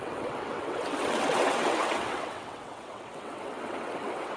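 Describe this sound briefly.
Sea waves breaking and washing up a beach.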